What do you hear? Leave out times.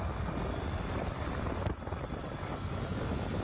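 Steady low rumble of a moving motor vehicle with wind rushing over the microphone.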